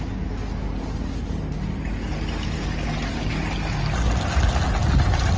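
A metal shopping trolley being pushed over car-park tarmac, its wheels rumbling, with wind rumble on the microphone; the rumble gets louder and more uneven about four seconds in as the trolley gets moving.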